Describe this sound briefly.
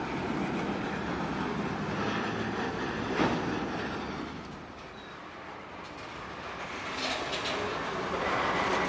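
Freight cars rolling past, steel wheels clicking over rail joints.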